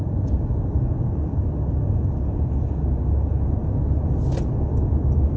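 Steady low rumble of a car driving at speed on the highway, heard from inside the cabin: engine and tyre noise.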